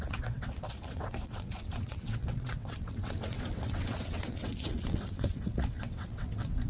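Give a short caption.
Rabbits chewing and tearing leafy greens (lettuce and parsley): a quiet, rapid run of small crisp crunches and leaf rustles that never lets up.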